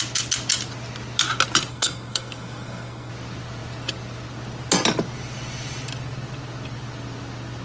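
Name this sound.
mortise lock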